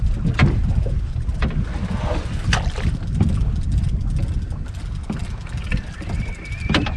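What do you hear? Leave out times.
Wind and water noise around a small fishing boat, with scattered sharp clicks and knocks while a fish is reeled up. A faint thin whine comes in late.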